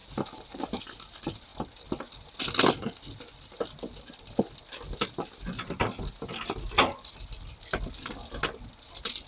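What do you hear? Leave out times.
Soil and small stones falling from a homemade shaker table and pattering and clattering down a sloped corrugated sheet onto a pile. The knocks come irregularly.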